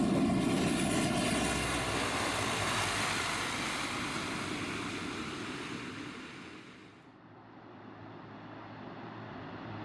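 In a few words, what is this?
turboprop aircraft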